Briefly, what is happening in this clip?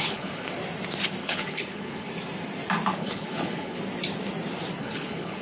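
Cricket chirring: a steady, high-pitched, evenly pulsing trill that carries on throughout, with a few soft clicks and taps over it.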